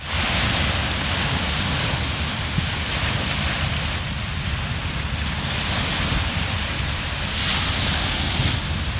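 Small waves washing onto a sandy beach, with wind rumbling on the microphone. The sound cuts out for a moment at the very start, and a brighter hiss of breaking surf swells near the end.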